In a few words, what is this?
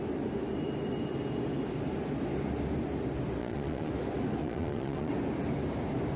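metro train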